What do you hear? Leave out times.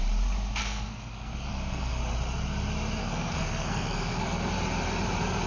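Caterpillar D7R bulldozer's diesel engine working under load as it pushes into brush.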